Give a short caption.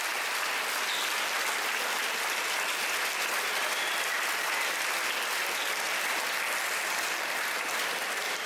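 A large audience applauding steadily, the clapping holding at an even level.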